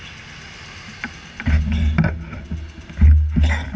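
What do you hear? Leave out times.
Cars driving past on a city street: a steady traffic hum.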